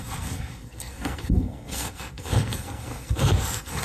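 Cloth rag rubbing dark wax into the paper surface of a decoupaged panel, a rough scrubbing, with a dull thump about one and a half seconds in and another near three and a half seconds.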